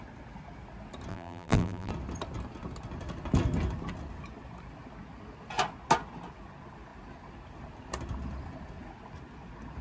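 Metal clicks and clacks of a combination padlock being worked, opened and unhooked from the iron hasp of an old wooden door. A few sharp clacks are spread over several seconds, the loudest two close together about five and a half seconds in. Near the end comes a low, drawn-out scraping as the wooden door is opened.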